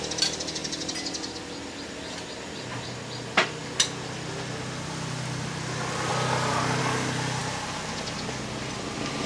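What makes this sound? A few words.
road traffic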